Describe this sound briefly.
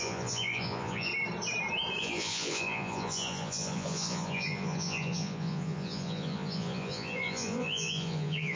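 Honeybees buzzing around the hive entrance, a steady low hum, with birds chirping and calling throughout.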